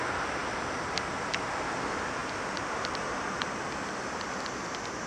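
Steady rushing outdoor noise, largely wind on the microphone, with scattered faint short high clicks throughout.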